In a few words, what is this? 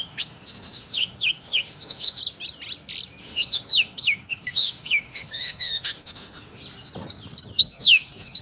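white-eye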